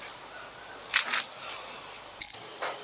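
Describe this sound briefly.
Small birds chirping, short high calls scattered irregularly.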